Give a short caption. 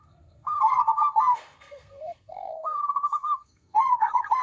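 Zebra dove of the perkutut crossing type (a cross of local and Bangkok perkutut) singing.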